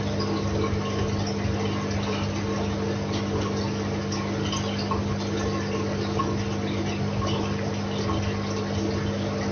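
Steady hum of a fish-spa tank's water pump, with water trickling and faint scattered drips.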